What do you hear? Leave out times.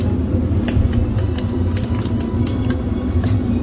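Baked parchment paper crackling in scattered light clicks as it is pulled open from around the fish, over a steady low hum.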